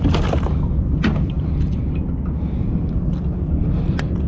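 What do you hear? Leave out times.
Water sloshing against a kayak hull, with steady wind rumble on the action camera's microphone.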